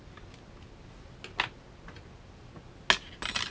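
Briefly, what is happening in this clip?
Light metallic clicks and taps from a small screwdriver and tools working inside an opened MacBook Pro.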